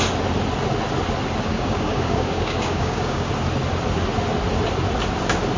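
Steady low mechanical hum throughout, with a few light clicks and taps as the loose windshield glass is lifted out of the car's frame.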